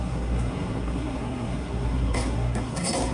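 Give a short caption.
Fabric clips being handled and clipped onto cotton fabric.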